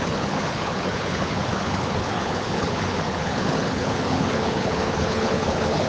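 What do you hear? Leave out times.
Steady rushing and splashing of a small waterfall tumbling down rockwork into a shallow pool.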